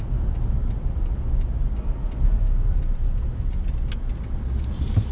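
Steady low rumble of engine and tyres inside a moving car, with light, irregular clicks and rattles.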